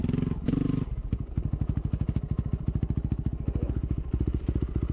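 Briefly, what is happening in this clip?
2008 Honda CRF450R's single-cylinder four-stroke engine, fitted with a Rekluse automatic clutch, chugging at low revs over rocks.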